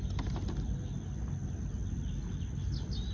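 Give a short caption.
Riverside outdoor ambience.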